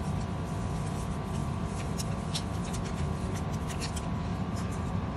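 Light crinkling and scattered small ticks of a paper seasoning packet being shaken over raw steaks, over a steady low hum.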